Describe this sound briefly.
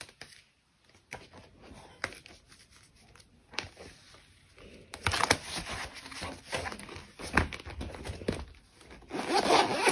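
Paper envelopes and polymer banknotes rustling and tapping as cash is slid into an envelope and filed in a zip-around binder.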